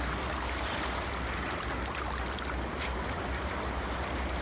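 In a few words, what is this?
ocean waves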